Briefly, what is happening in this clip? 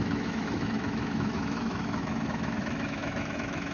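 Heavy diesel engines of a dump truck and an excavator running steadily.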